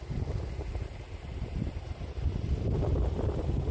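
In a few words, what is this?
wind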